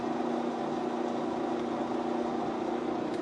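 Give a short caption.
KING benchtop metal lathe running steadily with its chuck spinning, a steady motor and spindle hum.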